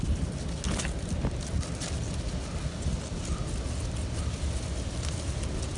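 Low outdoor rumble with a few short rustling scrapes, the loudest about half a second in.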